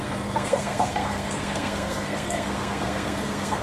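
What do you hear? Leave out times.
Aquarium water bubbling and dripping from rising air bubbles, with small scattered pops over a steady low hum.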